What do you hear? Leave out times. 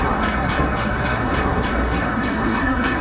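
Steady running noise of a moving train heard from inside the car.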